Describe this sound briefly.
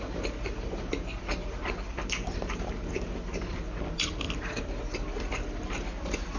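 Close-miked chewing and mouth smacks of a person eating rice and fish curry by hand: irregular wet clicks and crunches over a steady low hum.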